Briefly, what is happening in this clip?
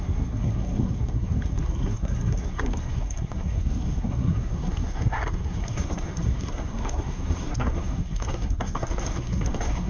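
Mountain bike riding fast down a dirt singletrack: heavy wind buffeting on the camera microphone and steady tyre rumble, with scattered short clicks and rattles from the bike over the bumps.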